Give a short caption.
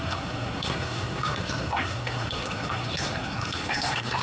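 Water wrung from a soaked oil-absorbent pad dripping and trickling back into a plastic tub of water.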